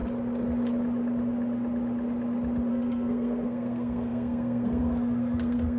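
Carpet-cleaning floor machine running with a steady motor hum as its pad scrubs the carpet, with scattered faint ticks.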